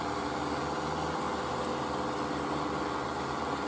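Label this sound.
tractor engine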